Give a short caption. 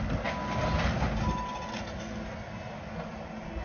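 Compact track loader's diesel engine running under load, its reversing alarm beeping on and off in short runs. Sharp knocks and cracks come throughout.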